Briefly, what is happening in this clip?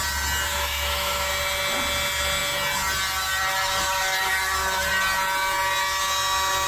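A tiny corded electric blower, a mini leaf blower fitted with a thin nozzle, running steadily with a buzzing motor whine as it blows air onto wet acrylic paint.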